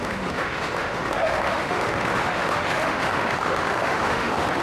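Ringside audience applauding the dogs as they are run round the ring, a steady clapping that grows a little louder about one and a half seconds in.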